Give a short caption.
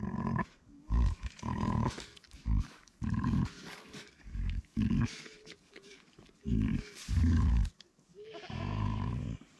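A ewe making repeated short, low calls to her newborn lamb while she licks it: the soft maternal call a ewe gives a lamb just born.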